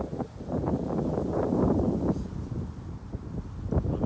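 Gusty wind buffeting the microphone, with tall reeds rustling; the gusts are strongest about two seconds in.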